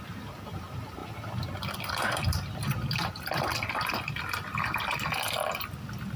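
Coconut milk poured from a plastic jug into a metal pot of rice porridge, splashing and gurgling irregularly for about four seconds, starting about two seconds in.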